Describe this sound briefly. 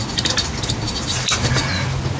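Small clicks and scrapes of metal and plastic parts being handled while a 26cc two-stroke weed eater engine is taken apart.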